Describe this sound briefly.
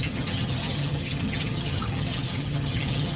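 Kitchen tap running steadily, the water splashing over hands rubbing a peeled potato and into a stainless-steel sink.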